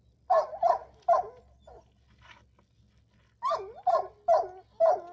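A boxer dog barking: three quick barks, a pause of about two seconds, then four more barks, each ending in a falling tail.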